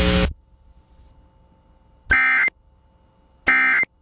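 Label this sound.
emergency alert tones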